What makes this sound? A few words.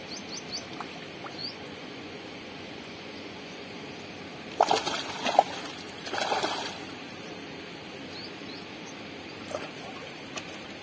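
fish splash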